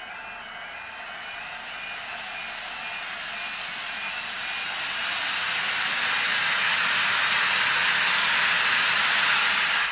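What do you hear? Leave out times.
Steam locomotive 60009 'Union of South Africa', an LNER A4 Pacific, letting off steam.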